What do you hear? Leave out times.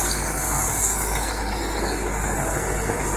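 Timber lorry's diesel engine running steadily to drive its hydraulic log crane, with a few sharp knocks as oak logs are gripped, swung and set down.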